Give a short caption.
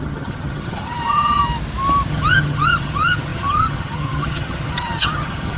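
Young monkeys calling.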